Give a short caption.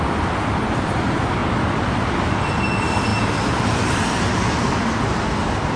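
Steady road traffic noise from nearby city streets.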